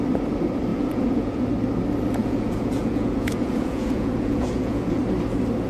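Steady low hum of a local train's running equipment, heard inside the carriage while the train stands at a station platform, with a few faint clicks.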